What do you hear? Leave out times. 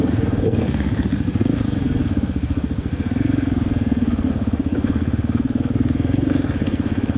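ATV engine running continuously under way, heard close from the rider's seat, its note rising and falling with the throttle.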